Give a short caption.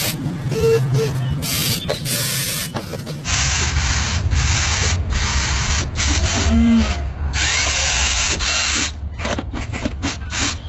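Remote-control toy excavator (Volvo model) whirring in short on-off bursts from its small electric motors as its bucket scrapes and scoops sand.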